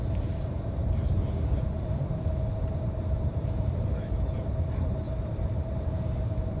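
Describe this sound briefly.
Steady low rumble of a coach bus on the road, heard inside the passenger cabin.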